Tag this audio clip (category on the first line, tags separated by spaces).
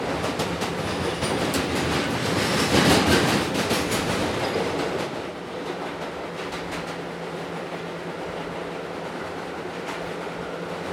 Soundscapes > Urban
nyc train subway still mta